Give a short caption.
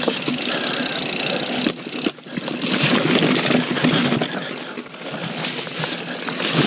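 YT Jeffsy full-suspension mountain bike riding down a dirt forest trail: a steady rush of tyre and riding noise with frequent sharp knocks and rattles as the bike hits bumps and roots.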